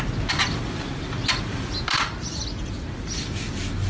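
Hands handling a floured sheet of noodle dough on a board: light rubbing with a few sharp taps and clicks, the loudest pair about one and a half seconds in.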